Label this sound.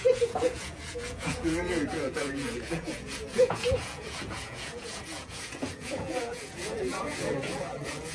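knife scraping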